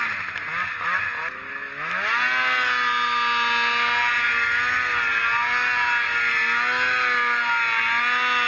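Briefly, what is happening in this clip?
Snowmobile engine revving high under load in deep powder, its pitch dipping and picking back up several times.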